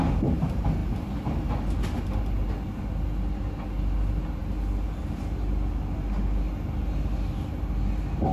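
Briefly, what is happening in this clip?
SMRT C151B metro train running on the track, heard from inside the car: a steady low rumble with irregular clicks from the wheels over the rails.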